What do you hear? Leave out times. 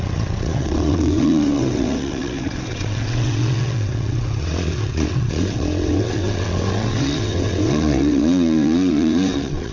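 Motocross bike engine heard close from the bike itself, revving up hard and easing off again and again as it is ridden round a dirt track.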